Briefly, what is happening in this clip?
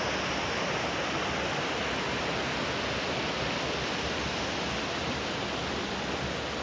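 Water of a small creek rushing over rock ledges in cascades: a steady, even rush with no breaks.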